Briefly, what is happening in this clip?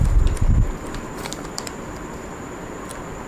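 Handling noise: paper rustling and small objects being moved, with scattered light clicks and several low bumps, over a faint steady high whine.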